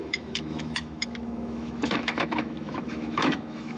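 Sharp clicks and metal clanks of a ratchet and breaker bar being worked on the crankshaft bolt of a seized Subaru 2.5L engine that will not turn. A few quick clicks come in the first second and a half, then louder knocks about two seconds in and again near the end, over a steady hum.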